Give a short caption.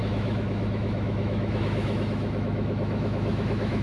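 Boat engine running steadily at constant speed, an even low drone with no change in pitch.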